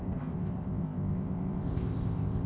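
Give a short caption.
Porsche Taycan Turbo S accelerating hard, heard from inside the cabin: the electric motors' whine blended with the car's artificial sound, built from the motor's own sound and modified, rising in pitch as speed climbs. Tyre and road rumble runs underneath.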